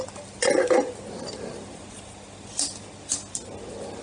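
Handling sounds of a glass-jar pulse jet being set up for lighting: a brief clatter about half a second in, then three sharp clicks near the end.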